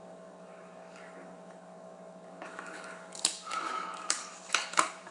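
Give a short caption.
A UV/LED nail lamp being unboxed: the cardboard box is opened and the packaging rustles and crinkles, with irregular taps and knocks as the lamp is lifted out and set down.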